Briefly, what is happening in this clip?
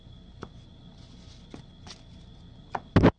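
Handling noise from sorting trading cards and sleeves on a table: faint scattered clicks and rustles.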